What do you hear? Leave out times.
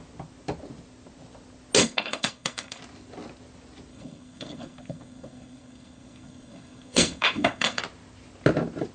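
Hand wire strippers cutting and stripping the insulation on the copper conductors of a 240 V dryer cable.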